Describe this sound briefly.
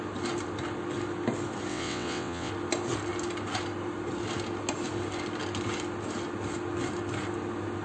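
Wooden spatula stirring and scraping whole-wheat fusilli around a nonstick frying pan as the pasta toasts, the pieces clicking and rattling against the pan in irregular strokes. A steady low hum runs underneath.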